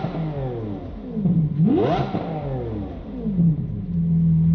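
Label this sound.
car exhaust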